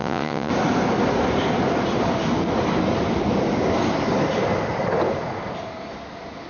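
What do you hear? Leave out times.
London Underground Piccadilly Line 1973 Stock deep-tube trains running at speed.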